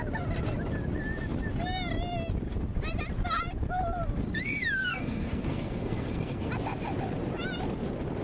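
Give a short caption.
Steady wind rumble on the microphone of a moving amusement-ride car.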